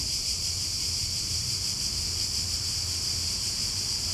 Field recording of cicadas in a summer afternoon.